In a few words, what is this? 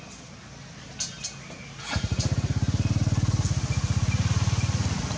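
engine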